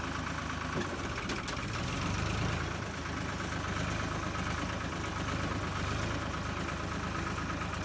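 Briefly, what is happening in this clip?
Ford tractor's diesel engine running steadily as the tractor drives across a stubble field, heard close up from the driver's seat.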